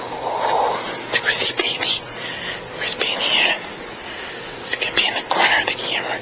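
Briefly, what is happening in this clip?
A person whispering in several short phrases with pauses between them, with a few small clicks.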